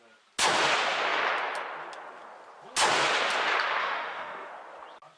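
Two rifle shots from a 6.5 Grendel AR-style rifle, about two and a half seconds apart, each followed by a long echo that fades away over about two seconds.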